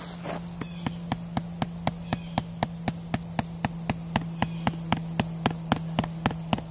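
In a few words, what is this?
hammer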